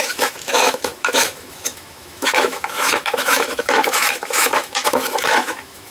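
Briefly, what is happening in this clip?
A bandsaw runs with a steady hum and makes several short angled cuts through maple end grain.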